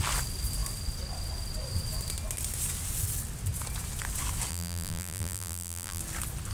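Weeds being pulled up by hand: rustling and crackling of leaves and stems and soft tearing as roots come out of the soil. Behind it an insect keeps up a steady high-pitched trill that breaks off and starts again several times.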